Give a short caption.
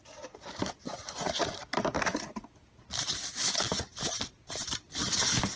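Unboxing rustle.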